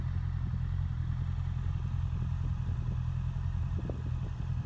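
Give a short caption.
2019 Honda CB650R's inline-four engine idling steadily.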